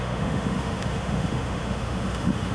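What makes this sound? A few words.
orchard sweeper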